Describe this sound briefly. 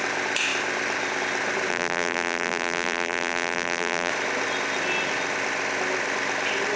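Electric motor spinning a propeller clock's LED arm: a steady mechanical hum with several held tones, broken by a few brief clicks.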